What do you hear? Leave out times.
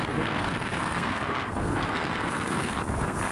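Steady, loud wind noise buffeting the microphone aboard a boat on choppy open water, with the boat's own running and water noise underneath.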